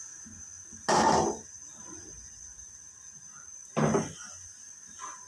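Kitchen bowls knocked down on a hard surface: one loud clunk about half a second in and a second, softer knock about three and a half seconds in, as the emptied water bowl is put aside and the bowl of sugar is picked up.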